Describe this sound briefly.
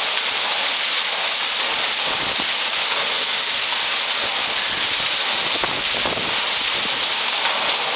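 Heavy rain mixed with hail pelting a concrete yard and roofs, a dense, steady hiss.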